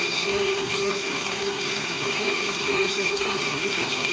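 DEWALT DWV010 dust extractor's motor running steadily with a constant whine, still on its run-on delay after the tool plugged into its outlet has been switched off. At the very end it switches itself off and its pitch starts to fall as the motor winds down, showing the automatic tool-activated shut-off works.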